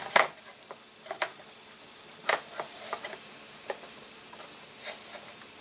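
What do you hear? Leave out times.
Irregular light clicks, taps and short scrapes as the breaker panel's cover pieces are handled and trimmed, with brief pauses between.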